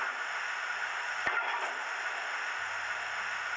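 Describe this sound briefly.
Hornby HM7000 sound decoder playing the W1 steam locomotive sound file through the model's small speaker, with the engine standing: a steady hiss of steam broken by a few sharp clanks.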